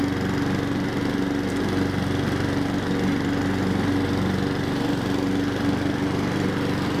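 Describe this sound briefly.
Honda HRR216 self-propelled lawn mower's single-cylinder four-stroke engine running steadily while cutting grass.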